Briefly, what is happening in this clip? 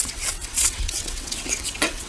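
A cat chewing and crunching on a whole small fish held in its paws, irregular wet crunches as it bites through flesh and bone, over a low steady hum.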